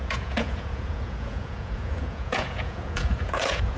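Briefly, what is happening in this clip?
Skateboard rolling on skatepark concrete, its wheels giving a steady low rumble, broken by many sharp clacks of the board striking the ground.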